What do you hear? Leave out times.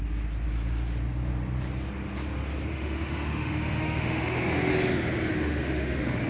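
Road traffic passing, with the low engine rumble of heavy vehicles.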